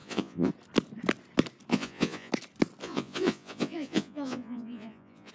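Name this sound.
footsteps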